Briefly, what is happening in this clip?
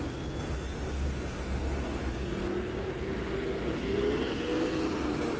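City-centre traffic with buses running past: a steady engine rumble and road noise.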